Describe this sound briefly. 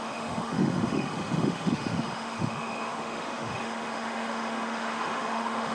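Distant jet engine noise from an Embraer 170 airliner rolling on the runway after landing.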